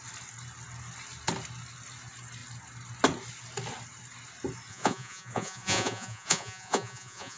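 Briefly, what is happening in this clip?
Wooden spatula stirring chunks of tuna in simmering coconut milk in a nonstick frying pan: irregular clicks and knocks of the spatula against the pan over a faint steady sizzle.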